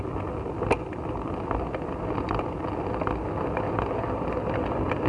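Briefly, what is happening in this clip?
Model railway coach wheels rolling on the track, heard from on board the train: scattered clicks over rail joints and points as the train gets under way.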